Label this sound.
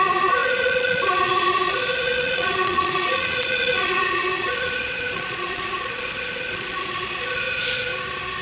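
ambulance siren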